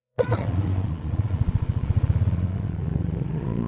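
Small motorcycle engine running while riding, a low pulsing hum that rises slightly in pitch near the end. The sound begins with a sharp click after a brief silence.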